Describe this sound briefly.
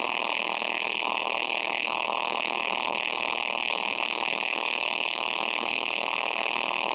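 AC TIG welding arc on aluminium from an HTP Independence 210, square-wave output with the balance set to 65% electrode negative: a steady buzz with a hiss.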